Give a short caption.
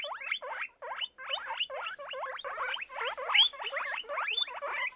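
Animal calls in three runs.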